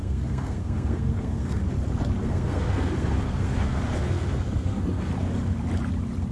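Wind buffeting the microphone, a steady low rumble, over the wash of sea surf against the rocks.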